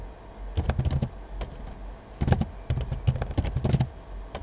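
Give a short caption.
Typing on a computer keyboard: uneven bursts of rapid keystroke clicks.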